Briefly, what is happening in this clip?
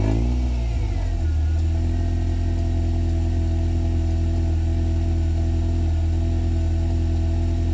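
Ford Fiesta Mk6 ST's 2.0-litre four-cylinder engine catching on a cold start after standing a week, with a fast cold idle.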